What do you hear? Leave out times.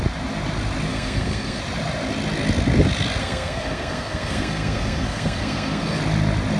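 Widebody jet airliner's engines at high power on the runway.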